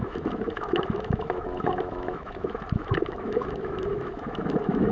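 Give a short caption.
Muffled underwater sound from a camera held below the surface over a reef: a steady low rush of water with scattered sharp clicks and pops.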